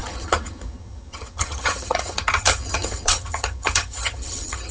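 Handling of a stiff plastic stand-up toolkit pouch as small tools are slipped back inside: faint rustling and crinkling with scattered small clicks and taps.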